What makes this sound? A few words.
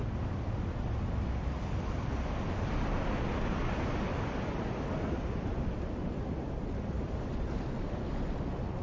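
ocean waves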